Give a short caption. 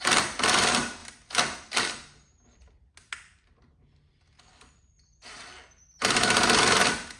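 Ryobi cordless impact driver running in cover bolts on a Sea-Doo supercharger in short bursts of rapid hammering rattle.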